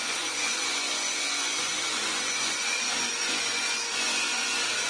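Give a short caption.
Small electric angle grinder with a carving disc running with a steady high whine as it grinds into carved wood.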